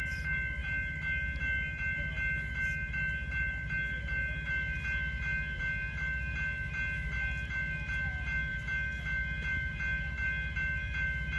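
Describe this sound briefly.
Railway level crossing warning bells ringing in a fast, steady repeat while the crossing is active for an approaching train, over a low rumble.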